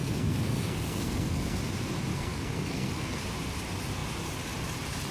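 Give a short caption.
Rain and traffic on a wet city street: a steady hiss of rain and tyres on wet road.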